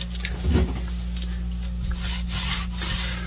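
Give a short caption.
Rag rubbing linseed oil into a wooden axe handle: faint repeated strokes of cloth on wood, over a steady low hum.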